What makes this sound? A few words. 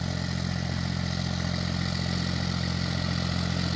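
tractor engine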